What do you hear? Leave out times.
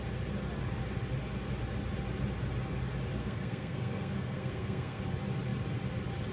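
McDonnell Douglas MD-80 jet engine starting, heard from inside the cabin.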